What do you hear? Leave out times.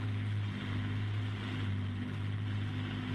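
Massey Ferguson 6290 tractor's six-cylinder diesel working hard at steady high revs, pulling a Pottinger Mex VI trailed forage harvester whose pick-up, chopper and blower whirr as it lifts and chops grass for silage. The pitch holds steady with no revving changes.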